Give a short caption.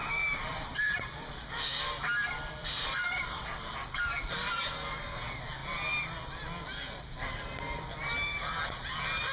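A flock of domestic geese honking, many short overlapping calls one after another.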